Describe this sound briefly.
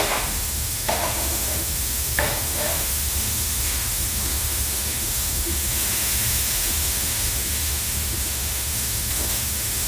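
Slider patties of ground beef and pork sizzling on a hot griddle with a steady hiss, while a metal spatula presses and scrapes them flat.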